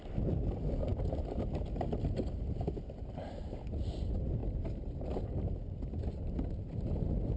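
Dog sled runners sliding over a snow-covered road as the team pulls: a steady low scraping noise, mixed with wind on the microphone.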